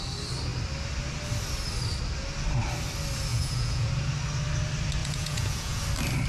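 Hand wire-crimping tool clicking in two quick runs of sharp clicks, one right at the start and one about five seconds in, as it closes on connectors in a wiring harness. Behind it runs steady shop noise: a hiss and a low hum with faint wavering high whines.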